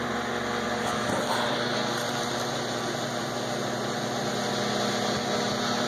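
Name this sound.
cutting torch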